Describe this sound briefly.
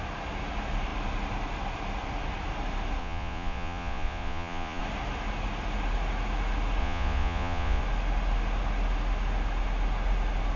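Steady cabin noise of a Boeing 717 taxiing.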